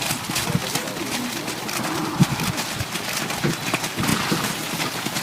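Hoofbeats of several ridden horses moving around a wet dirt arena, irregular overlapping footfalls with no steady rhythm.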